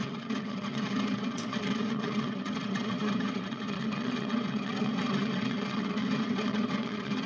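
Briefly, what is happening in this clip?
Motorised potter's wheel running at steady speed: a constant motor hum made of several even tones.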